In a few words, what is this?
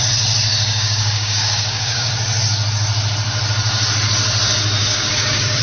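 diesel locomotive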